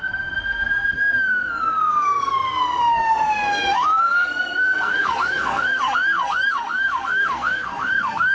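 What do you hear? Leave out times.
Ambulance sirens.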